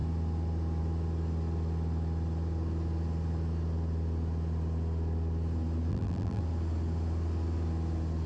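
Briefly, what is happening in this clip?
Single-engine light aircraft's engine and propeller droning steadily, heard inside the cabin in flight.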